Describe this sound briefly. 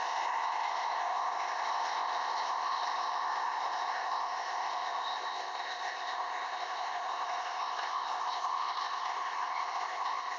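Model train rolling past on its track: a steady clattering rush of wheels on rails that swells a little mid-way.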